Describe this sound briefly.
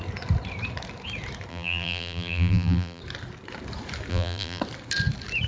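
Small birds chirping in short, repeated phrases.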